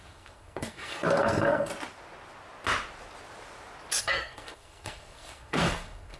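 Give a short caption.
Iron weight plates and other gym gear clinking, knocking and scraping as they are handled, set down and shifted on a concrete floor.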